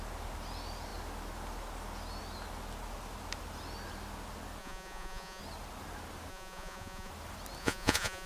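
A small bird calling in the distance, repeating a short high chirp about every second and a half over faint outdoor background noise with a low hum. Near the end come a few sharp clicks.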